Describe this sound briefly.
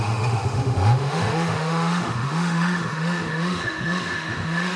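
Snowmobile engines: one runs with a steady low drone while another revs up and down briefly.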